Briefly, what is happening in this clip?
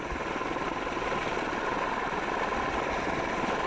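Helicopter rotor and engine noise heard from inside the cabin with the door open, mixed with wind rushing past the microphone.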